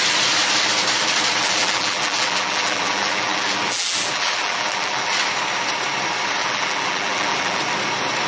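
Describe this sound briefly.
Ready-mix concrete truck's diesel engine running steadily while concrete is discharged down its chute.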